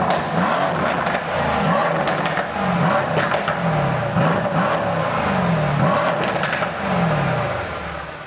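Mercedes-AMG C63 S twin-turbo V8 exhaust being revved over and over, each rev falling back in pitch, with a few sharp crackles from the exhaust. The revving dies down near the end.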